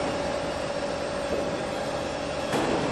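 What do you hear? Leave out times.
Industrial machinery running steadily with a constant mid-pitched hum.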